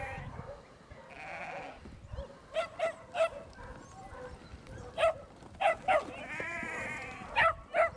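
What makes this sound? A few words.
sheep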